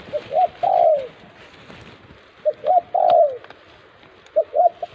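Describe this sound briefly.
Dove cooing over and over in short rising-and-falling coos.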